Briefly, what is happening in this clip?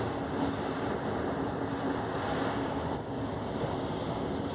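Steady rumble and rush of a passenger train running along the rails, heard from inside the carriage, with a faint steady hum. Another train passes close on the next track.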